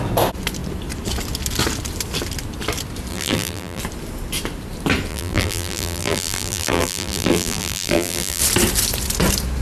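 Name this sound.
aluminium foil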